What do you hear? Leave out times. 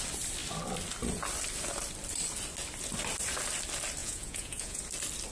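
Spoon stirring breadcrumbs into a sticky golden-syrup mixture in a plastic jug. It is faint.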